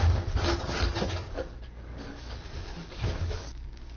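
Rummaging in a cardboard shipping box: packing material rustling and cardboard scraping, with a few dull knocks, busiest in the first second.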